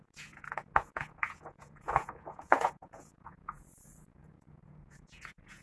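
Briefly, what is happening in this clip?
Pages of a picture book being turned and handled.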